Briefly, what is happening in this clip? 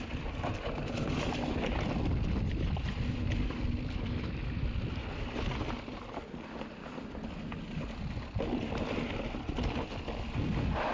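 Mountain bike ridden down a rocky trail strewn with dry bamboo leaves: tyres crunching over leaves and rock, the bike clattering over bumps, and wind buffeting the microphone.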